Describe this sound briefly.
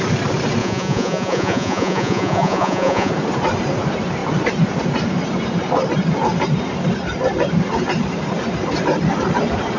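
Diesel-electric locomotive hauling a passenger train approaches.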